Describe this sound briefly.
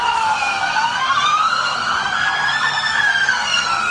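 Emergency vehicle sirens.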